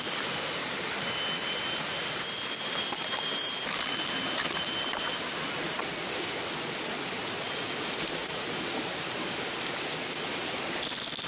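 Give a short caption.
Mackerel fillet frying in hot oil in a cast-iron skillet over a campfire.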